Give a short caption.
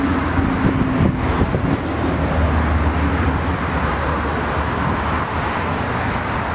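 Steady roar of fast multi-lane highway traffic: tyre noise and engine hum of passing cars and trucks.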